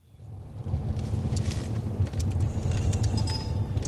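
A steady low rumble of a police car's engine and road noise, heard from inside the cabin at speed, fading in at the start, with a few faint clicks.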